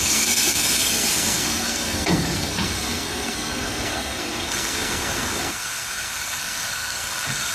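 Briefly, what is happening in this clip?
Steam hissing from standing Maunsell steam locomotives, in several shots that cut abruptly from one to the next.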